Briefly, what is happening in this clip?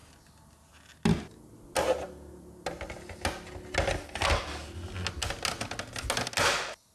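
Hard plastic parts of a small desktop air cooler being handled and fitted together: scattered clicks, knocks and rubbing of the grille, housing and tank lid.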